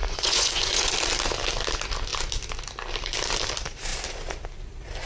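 Clear plastic packaging bag crinkling as it is handled. There is a longer stretch of crinkling about half a second in, then a few shorter rustles.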